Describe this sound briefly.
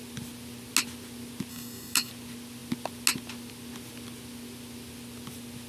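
Six scattered single clicks from a computer pointing device as it is clicked through a document, over a faint steady hum.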